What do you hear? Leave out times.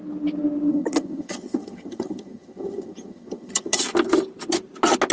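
Scattered clicks and knocks from a person shifting their weight on a wooden workbench while leaning back against a fluted plastic (Coroplast) kayak panel.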